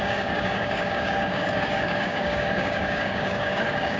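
Vintage lathe running on its self-contained belt drive: an electric motor under the bed turns the spindle through a V-belt and a flat belt, giving a steady, even whir with a faint hum. Pretty quiet.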